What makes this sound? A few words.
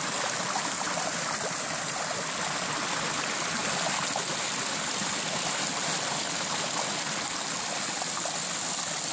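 stream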